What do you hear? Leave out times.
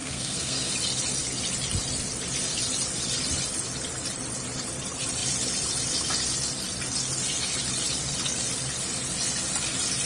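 Batter-coated chicken tenders deep-frying in peanut oil in a cast iron pot: a steady bubbling sizzle.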